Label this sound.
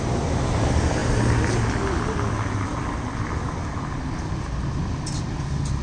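vehicle engine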